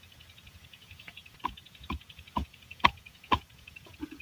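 Open spanner knocking against the metal flange of a buried borewell pipe, a run of about seven dull knocks roughly two a second starting about one and a half seconds in, over a faint, fast, high ticking.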